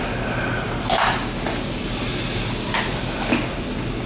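A deer biting and chewing carrot sticks: a few sharp, irregular crunches and clicks, the loudest about a second in.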